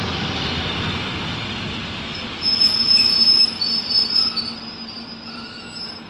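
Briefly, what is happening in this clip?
Koleje Mazowieckie electric multiple unit slowing to a stop alongside the platform.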